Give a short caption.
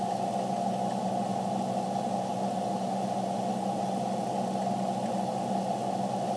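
Steady drone of a Freightliner truck running, heard from inside the cab, unchanging in level and pitch throughout.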